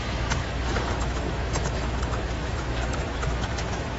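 Typing on a computer keyboard: faint, irregular key clicks as a line of code is entered.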